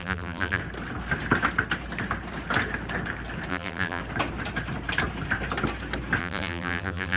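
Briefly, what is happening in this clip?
Hailstorm pelting an RV: a dense, irregular rattle of hard hailstone hits over a steady rain hiss.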